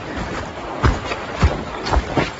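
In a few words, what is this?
footsteps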